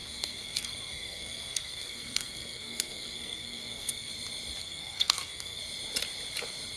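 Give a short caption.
Steady chorus of night insects trilling at several high pitches.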